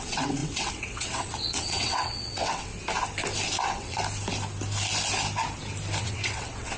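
Sawdust being mixed with melted candle wax in a container: irregular soft scrapes, rustles and taps, over a faint steady hum.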